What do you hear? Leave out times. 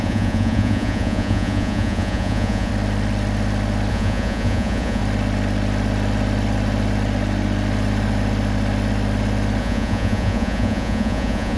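Massey Ferguson GC2310 compact tractor's diesel engine running steadily.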